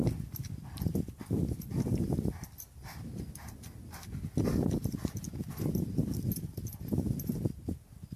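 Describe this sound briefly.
A young cutting-horse colt's hooves thudding in deep, loose arena sand as it lopes and trots around the handler.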